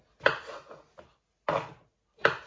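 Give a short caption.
Kitchen knife chopping button mushrooms on a wooden chopping board.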